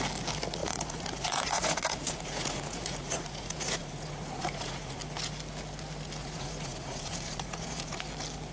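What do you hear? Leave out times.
Land hermit crabs moving their claws and shells up close: irregular clicks, scrapes and creaks of shell.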